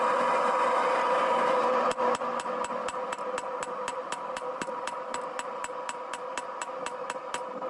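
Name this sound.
forging hammer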